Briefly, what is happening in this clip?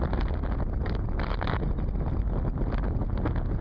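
Wind buffeting the microphone of a video camera taped to a flying RC plane: a steady loud rush heaviest in the low end.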